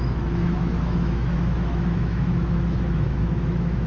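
Toronto TTC subway train running, a steady loud rumble with a low, even hum.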